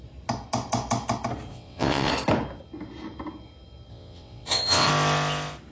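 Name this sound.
pots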